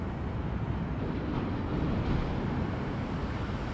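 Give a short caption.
Steady low rumble of a moving vehicle, with a few faint ticks.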